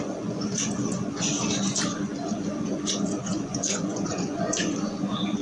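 Close-miked eating sounds: wet chewing with sharp lip smacks and mouth clicks about once or twice a second.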